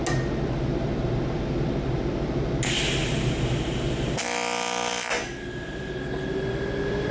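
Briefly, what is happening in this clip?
TIG welding arc on aluminum. After a short silence there are two brief bursts of hiss and buzz.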